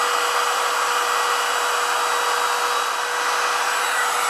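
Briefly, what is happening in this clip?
Cordless trim router running at full speed while cutting along the edge of a pine timber stair stringer.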